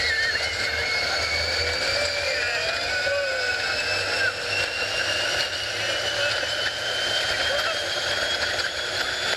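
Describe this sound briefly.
Open-top ride vehicle running at speed: wind rushing over the microphone.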